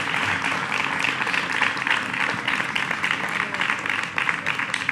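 Audience applauding: a dense patter of clapping that thins and fades out near the end.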